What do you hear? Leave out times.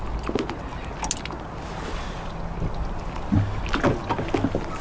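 Scattered small knocks, clicks and rustles from a man shifting about in an inflatable dinghy and handling its davit lines.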